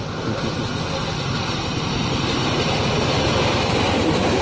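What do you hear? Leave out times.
Small open motorized rail trolley passing along the track.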